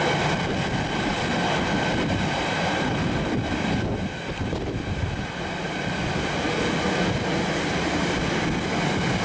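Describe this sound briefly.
Container freight train running through close by, its wagons' wheels rumbling and clattering steadily on the rails, with a few faint held tones over the noise.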